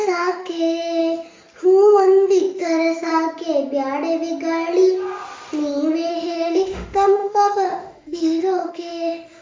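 A young girl singing unaccompanied, holding notes that step up and down in short phrases with brief breaks between them.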